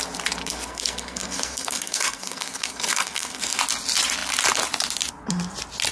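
Foil wrapper of a Pokémon trading-card booster pack crinkling and tearing as it is ripped open by hand, in quick irregular crackles.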